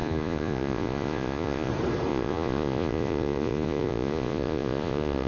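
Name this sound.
train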